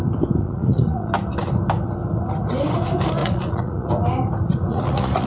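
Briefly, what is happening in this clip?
Clicks and light knocks of plastic side-mirror parts being handled, over a steady low hum, with a rooster crowing in the background.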